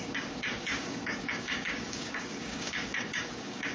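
Chalk on a blackboard while structures are drawn: a quick, irregular run of about a dozen short taps and scrapes, with a brief pause about two seconds in.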